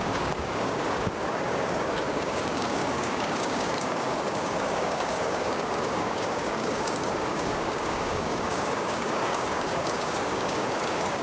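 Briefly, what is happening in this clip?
Hurricane-force wind and heavy driving rain: a steady rushing noise with scattered raindrop ticks.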